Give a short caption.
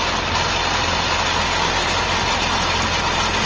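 Indo Farm tractor's diesel engine running steadily while it pulls a stone picker through stony soil, with a constant noisy clatter of soil and stones in the implement.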